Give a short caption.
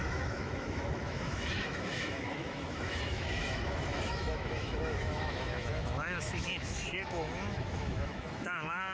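Boeing 737-800 jet engines during landing: a steady, loud roar that grows louder as the airliner touches down and rolls out on the runway.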